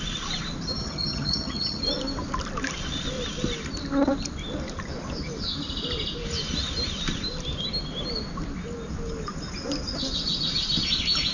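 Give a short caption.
Songbirds calling from the riverside trees in short repeated chirping phrases over a quiet background.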